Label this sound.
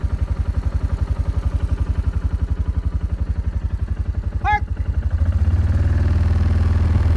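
ATV engine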